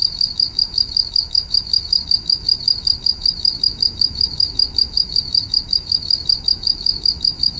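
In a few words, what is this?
cricket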